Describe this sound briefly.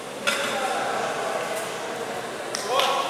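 Background chatter of voices echoing in a large sports hall.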